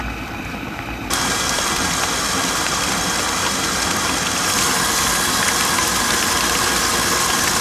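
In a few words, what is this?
stand mixer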